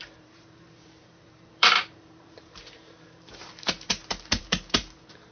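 Bead-studded floam putty being squeezed and pressed by hand on a glass sheet, giving sharp crackling pops: one loud snap about one and a half seconds in, then a quick run of clicking pops about three and a half to four and a half seconds in.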